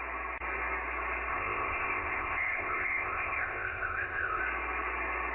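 Icom IC-7300 HF transceiver's speaker putting out steady band-noise hiss in single-sideband receive, narrow and muffled with nothing above about 3 kHz, while the band is monitored for a reply to a call. A steady low hum sits underneath, with one faint click about half a second in.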